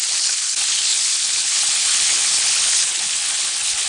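Flour-dusted meatballs sizzling steadily in hot oil in a frying pan as they brown.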